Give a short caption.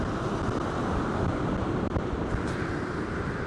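Strong gale-force wind buffeting the microphone in a steady low rumble, over stormy sea surf breaking and washing up a sandy beach.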